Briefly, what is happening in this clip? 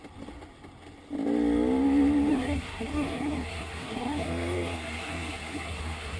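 Dirt bike engine under hard riding, revving up in repeated surges of throttle and dropping back as the rider shifts and eases off, with short lulls off the throttle now and then. Heard from the rider's helmet, with a steady low rumble beneath.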